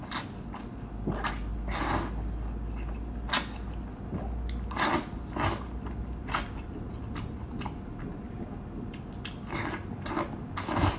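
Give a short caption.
Close-up eating of wide noodles in beef noodle soup: repeated slurps of noodle strands and wet chewing, in irregular short bursts.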